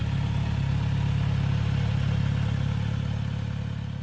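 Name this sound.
motorcycle engine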